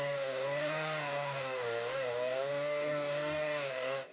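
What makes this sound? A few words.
chainsaw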